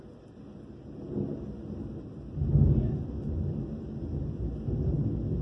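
Thunder rumbling. A low rumble builds about one and a half seconds in, swells to its loudest near the middle, then keeps rumbling.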